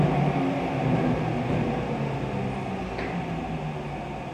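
Saitama Rapid Railway 2000 Series electric train pulling into the station, its IGBT-VVVF traction hum stepping down in pitch and fading as the train slows. A brief high squeak about three seconds in.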